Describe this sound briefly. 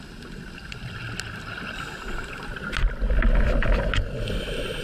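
Scuba diver's regulator breathing underwater.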